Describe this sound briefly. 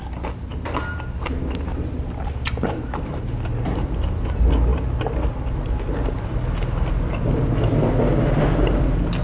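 Close-up chewing of crispy baked pork belly skin.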